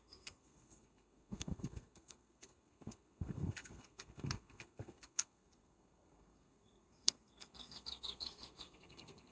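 A songbird in the background sings one quick run of high chirps, falling in pitch and speeding up, about six and a half seconds in, with a fainter chirp at the start. Scattered soft thumps and light clicks come from the dogs moving about on the wooden deck.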